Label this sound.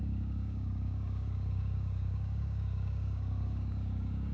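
motorcycle engine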